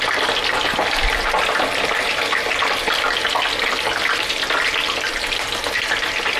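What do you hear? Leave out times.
Medu vadas deep-frying in hot oil: a dense, steady sizzle full of small crackling pops. The vigorous bubbling comes from the water the vadas soaked up boiling off into the oil, the early stage of frying before the bubbles settle and the vadas turn crisp.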